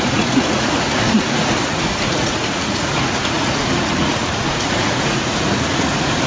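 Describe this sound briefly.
Steady rain falling, an even hiss.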